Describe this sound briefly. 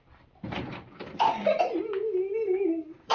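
Baby laughing and vocalizing: a short breathy laugh.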